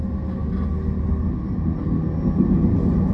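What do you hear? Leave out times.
Interior running noise of a JR East Shonan-Shinjuku Line electric train at speed: steady wheel-and-rail rumble with the whine of the traction motors.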